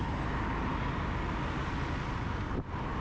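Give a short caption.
Small motorcycle's engine running steadily while riding along a road, with wind rushing over the microphone and traffic around.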